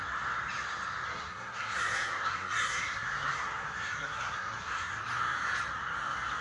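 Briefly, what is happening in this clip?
A huge flock of crows cawing all at once: a dense, continuous chorus of overlapping caws with no pauses.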